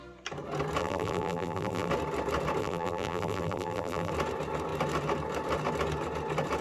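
Domestic sewing machine starting about half a second in and running steadily at speed, sewing a decorative cross-stitch hem.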